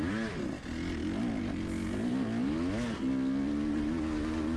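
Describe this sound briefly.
Trail dirt bike engine revving hard, the throttle opened and closed again and again so that the pitch swings up and down.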